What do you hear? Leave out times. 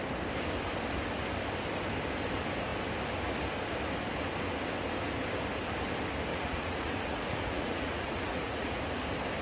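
Steady rain falling, an even continuous hiss.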